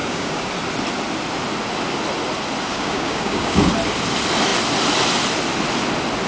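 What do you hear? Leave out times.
Atlantic surf washing steadily into a narrow rock crevice.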